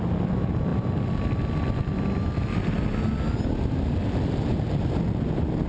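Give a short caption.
Radio-controlled model airplane in flight: heavy wind rush on the microphone, with the motor and propeller droning underneath, their pitch stepping up and down with the throttle.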